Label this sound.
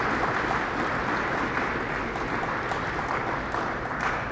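applause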